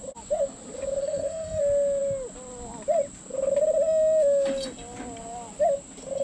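Doves cooing: three long, drawn-out coos, each a second or more, with a few short notes in between.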